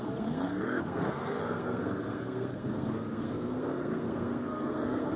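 Several winged oval-racing stock cars' engines running round the track, with more than one engine's pitch rising and falling at once as the cars accelerate and pass.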